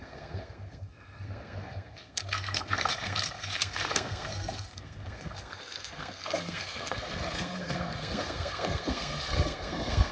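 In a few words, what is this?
wading water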